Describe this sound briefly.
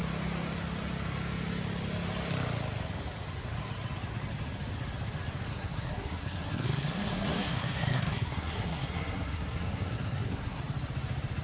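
Motorbike engine running on the move, its pitch rising and falling again and again as it speeds up and eases off, over a steady rush of street noise.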